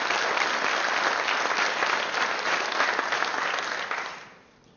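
Theatre audience applauding loudly with dense clapping. The applause dies away quickly after about four seconds.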